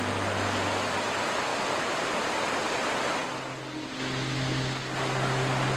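Steady rush of a fast-flowing forest stream, with a brief dip in level about three and a half seconds in.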